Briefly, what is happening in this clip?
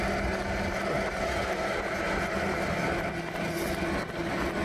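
Homemade 48-volt, 2000-watt electric go-kart driving along a tarmac lane: a steady motor whine over the rumble of its knobbly tyres.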